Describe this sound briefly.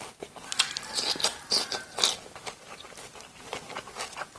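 Close-miked eating sounds: a person chewing a mouthful of rice with stir-fried green beans and corn, eaten by hand, with many small lip smacks and mouth clicks.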